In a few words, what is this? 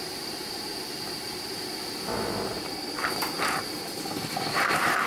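model steam locomotive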